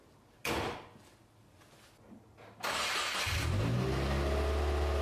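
Car hood slammed shut once, then a few seconds later the 2016 Subaru WRX's turbocharged 2.0-litre flat-four (FA20DIT) cranks briefly, catches with a rise in revs and settles into a steady idle.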